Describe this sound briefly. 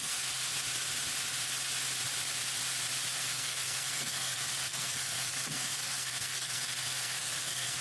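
Slices of pork and garlic cloves sizzling in a hot frying pan: a steady frying hiss.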